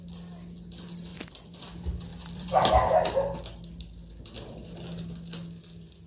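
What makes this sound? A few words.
dog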